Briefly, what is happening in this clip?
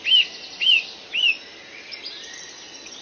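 Birds calling and chirping over a faint steady hiss.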